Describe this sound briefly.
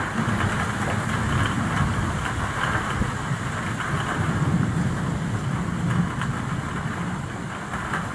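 Steady rain falling in a storm, with gusts of wind rumbling unevenly on the microphone.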